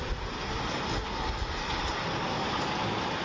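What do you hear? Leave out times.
Heavy truck-and-trailer livestock unit driving past: steady engine and tyre rumble.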